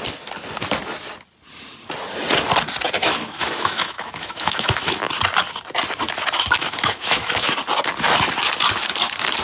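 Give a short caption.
LEGO set packaging being torn open and crinkled by hand, in irregular crackling bursts.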